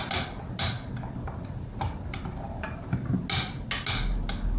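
Sharp clicks and taps of the small box's lid being handled and moved, a few in the first second and a louder cluster of clicks about three and a half to four seconds in.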